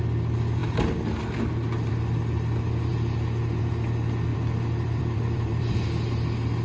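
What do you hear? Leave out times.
Rear-loader garbage truck's engine running steadily at idle.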